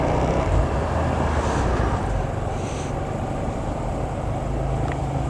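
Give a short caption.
Small motorcycle engine running at low road speed, heard from the rider's position with road and wind noise.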